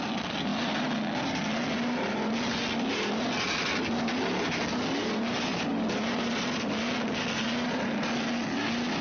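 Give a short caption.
A truck doing a burnout: engine held at high revs with loud, steady rushing noise from the spinning tyres.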